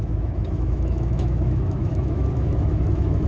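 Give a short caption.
Semi-truck's diesel engine and road noise heard from inside the cab while driving: a steady low drone.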